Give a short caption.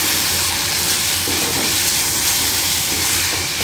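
Cauliflower and roasted masala sizzling in a kadai while a wooden spatula stirs and scrapes through them, a steady frying hiss with irregular scraping strokes.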